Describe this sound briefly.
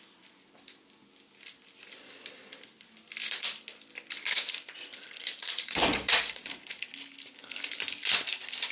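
Plastic film wrapping being crinkled and torn off a tarot card deck.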